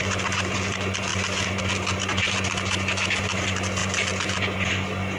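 Quick, faint scratching of a spoon rubbing dry flour through a metal mesh sieve, with a click at the start. The scratching stops about four seconds in, over a low steady hum.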